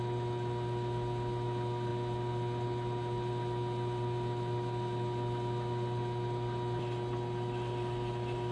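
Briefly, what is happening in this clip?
Small benchtop metal lathe running steadily with a constant hum, spinning a pool cue while its new leather tip is burnished.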